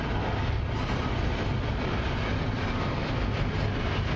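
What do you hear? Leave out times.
Double-stack intermodal well cars of a long freight train rolling slowly past: a steady low rumble with many small clicks from the wheels.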